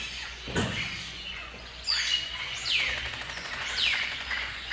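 Birds calling: a series of quick, falling whistled chirps about once a second. A short thump comes about a second in.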